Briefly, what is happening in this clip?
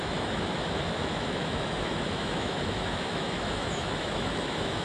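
Steady wind noise buffeting the microphone, with a few faint, short high chirps scattered through it.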